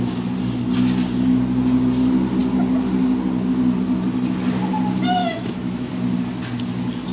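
An infant macaque gives a short, high-pitched cry about five and a half seconds in. A steady low hum runs underneath.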